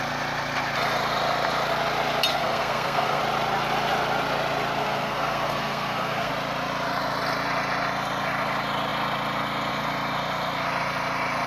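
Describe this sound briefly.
Small engine of a walk-behind mini tiller running steadily under load while its rotating tines churn into grassy soil, the engine note dipping slightly now and then as the tines bite.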